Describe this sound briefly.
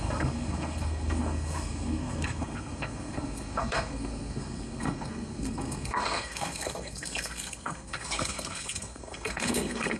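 Metal ladles stirring and scooping broth in a large steel cooking pot: liquid sloshing and pouring, with sharp clinks and knocks against the pot scattered throughout.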